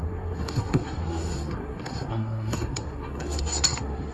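Planetary gearset with white plastic planet gears and a steel ring gear being turned and handled by hand: scattered light clicks and ticks of gear teeth and parts over a low steady rumble, with a small cluster of clicks near the end.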